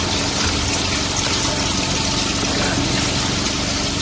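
Kitchen knife slicing through soft peeled tomatoes onto a plastic cutting board, giving a couple of faint taps, over a steady background hiss and a low hum.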